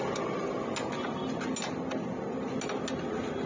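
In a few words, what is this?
spanner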